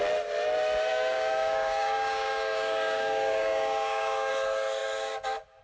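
Steam whistle blowing: a short single note that swells within the first half second into a steady chord of several tones over hissing steam, held for about five seconds and then cut off shortly before the end.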